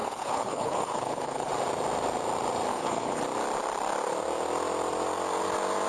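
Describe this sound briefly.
Motorcycle engine under way, its pitch rising and falling again and again as the throttle opens and closes and gears change through the bends, over a steady rush of wind and road noise.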